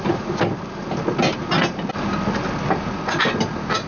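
Irregular metallic clanks and rattles from a fifth-wheel hitch in a pickup bed as its height is being raised, with the heavy hitch lifted and fitted back onto its mounts, over a steady low hum.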